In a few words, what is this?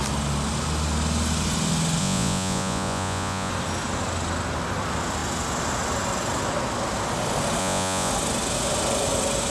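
insects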